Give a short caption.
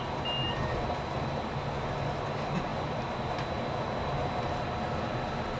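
Walt Disney World monorail running along its beam, heard inside the front cab: a steady rumble with a low motor hum and a thin high whine.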